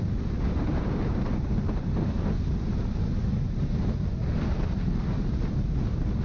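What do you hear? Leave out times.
Loud, steady wind buffeting the microphone, a dense low rumble with no clear engine note.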